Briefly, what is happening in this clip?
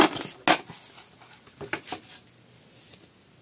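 Cardboard doll-box insert being handled as wire twist-ties are pulled out of it: irregular rustling and scraping of card with scattered sharp clicks of wire and plastic.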